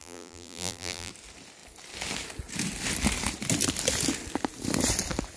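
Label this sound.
rustling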